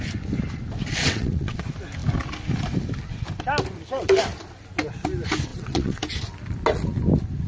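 A person's voice over a low outdoor rumble, with scattered knocks from block-laying work as a mortar bucket is handled on a cement-block wall; the sharpest knock comes about six and a half seconds in.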